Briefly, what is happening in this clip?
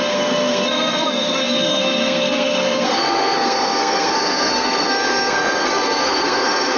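CNC router spindle milling a curved profile into laminated MDF: a steady loud cutting noise with several whining tones.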